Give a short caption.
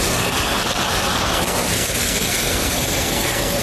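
Water spraying and hissing from an internal leak inside a pool heat pump heater, which burst inside after the return valves were shut with the pump running, over the steady hum of the running pool pump.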